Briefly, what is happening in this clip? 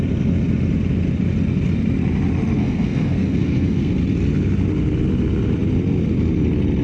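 Sport motorcycle engine running at road speed under a steady rush of wind, its pitch rising and falling several times as the throttle opens and closes.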